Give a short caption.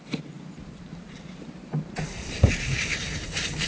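A fillet knife scrapes and slices through fish on a plastic-covered table, with scattered scrapes and light knocks.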